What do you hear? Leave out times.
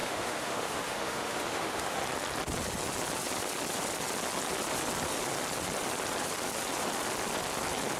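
Heavy rain pouring down, a loud steady hiss.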